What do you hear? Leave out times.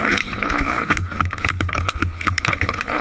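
Dirt bike engine running at low revs, its pitch rising and falling as the bike is ridden slowly, with many sharp ticks of hail striking the helmet-mounted camera throughout.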